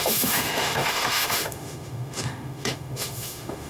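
A coloring book page being turned by hand: paper rustling for about a second and a half, with a sharp flap about a second in and a light tap near the three-second mark.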